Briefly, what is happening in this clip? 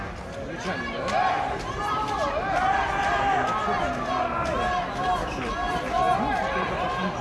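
Crowd at a kickboxing fight: several voices talking and calling out over one another, with a few short sharp knocks.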